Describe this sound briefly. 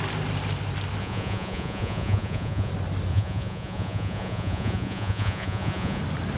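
Classic American pickup trucks' engines rumbling steadily at low speed as they roll in.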